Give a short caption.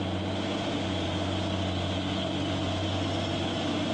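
Diesel engine of a loaded Mitsubishi Fuso truck pulling steadily up a steep dirt incline, growing gradually louder as the truck draws near.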